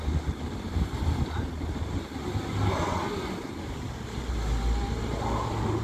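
A motor vehicle's engine running, with a heavy low rumble.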